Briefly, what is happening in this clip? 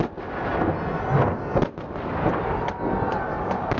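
Fireworks display: aerial shells bursting in quick succession, a dozen or so sharp bangs over continuous dense crackling.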